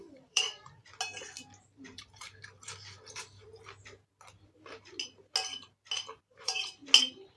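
Close-up eating sounds: a metal spoon clicking and scraping against a plate between mouthfuls, with chewing of raw cucumber and papaya-stem rujak. The clicks come in an irregular run, thickest and loudest near the end as the last of the plate is scraped up.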